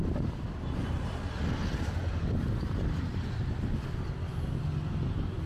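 Road traffic on the street beside the park: a steady low rumble of passing cars, swelling slightly about one and a half seconds in.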